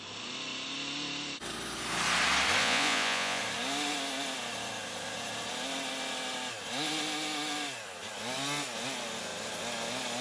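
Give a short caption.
Stihl two-stroke chainsaw cutting into a log to hollow out a saddle notch, its engine pitch dropping and recovering several times as the bar plunges and sweeps through the wood.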